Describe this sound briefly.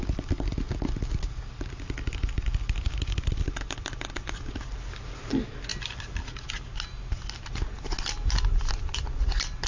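Fingertips and nails tapping and scratching on a metal tuna can held close to the microphone, in a quick run of light ticks that thins out into sparser taps.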